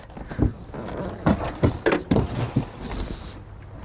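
A few light knocks and clicks, scattered over about two seconds: a motorcycle's front wheel rolling into a steel wheel chock's cradle and settling on its plywood base.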